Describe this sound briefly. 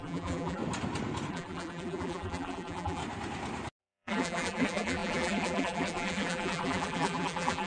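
Village flour mill (chakki) machinery running with a steady mechanical din and a fast, even pulse.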